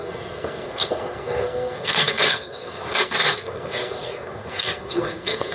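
Plastic model kit parts being handled and fitted: a few sharp plastic clicks and short scraping bursts, two close together around the middle and a single sharp snap near the end.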